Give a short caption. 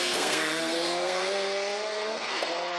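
Turbocharged race cars, the title's Opel Calibra Turbo and Audi S2, launching hard off a drag-strip start and accelerating through the gears. Engine pitch climbs and falls back at each upshift several times as they pull away.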